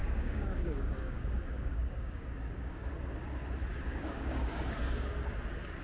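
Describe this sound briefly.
Street ambience beside a busy road: a steady low rumble of passing car traffic, with passersby talking nearby.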